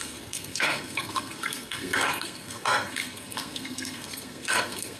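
A spoon stirring a wet stew of duck, onion and carrot in an aluminium kazan, with faint knocks and scrapes against the pot about once a second.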